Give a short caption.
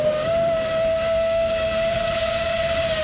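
FPV quadcopter's brushless motors and propellers whining, heard from the onboard camera.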